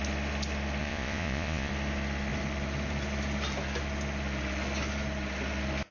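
Small tracked excavator's engine running steadily under load while its bucket swings brush into a dump truck bed, with branches cracking and snapping a few times. The sound cuts off abruptly near the end.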